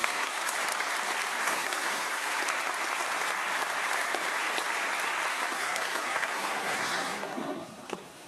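Audience applause, many hands clapping steadily, dying away about seven seconds in to a few scattered claps.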